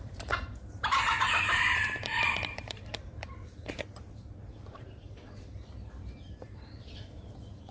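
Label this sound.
rooster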